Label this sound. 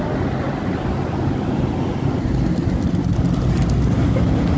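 traffic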